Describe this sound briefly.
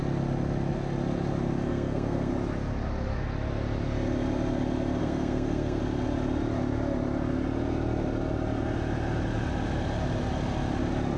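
Single-cylinder four-stroke ATV engine running steadily while riding a dirt trail. Its pitch dips and picks up again a few times as the throttle is eased and reopened.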